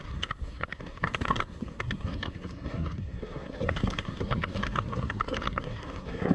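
Mountain bike riding down a rough, leaf-covered dirt trail: quick, irregular clicking and clattering from the bike over bumps, over a steady rumble of tyres on the ground.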